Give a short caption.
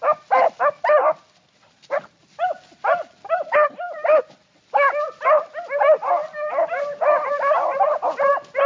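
Several beagles baying as they run a rabbit's track.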